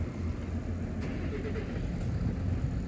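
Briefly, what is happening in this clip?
A motor vehicle's engine running steadily with a low hum, heard over general city street noise.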